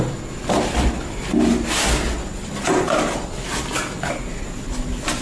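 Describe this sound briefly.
Cardboard packaging being handled: box flaps and cardboard inserts rubbing, scraping and knocking in an irregular series of clicks and rustles.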